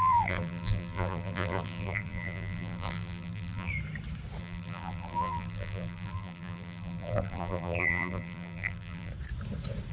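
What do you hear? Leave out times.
A macaque chewing and smacking on a soft papaya, with scattered wet clicks. Short whistled bird calls come now and then over a steady high insect hum.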